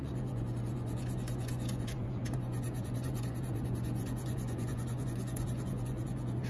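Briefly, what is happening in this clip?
Wax crayon rubbed back and forth on paper, colouring in a large area with continuous scratchy strokes, over a steady low hum.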